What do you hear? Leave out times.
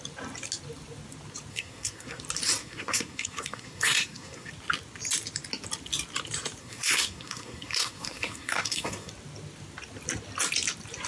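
A person chewing and eating braised pork hock and rice by hand.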